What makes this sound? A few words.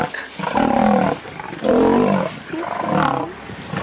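lion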